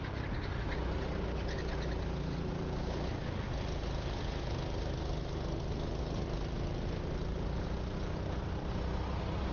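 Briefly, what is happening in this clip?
Racing kart engine running flat out, heard close from on board, its pitch climbing on the straights and falling away as the driver lifts for corners, over and over.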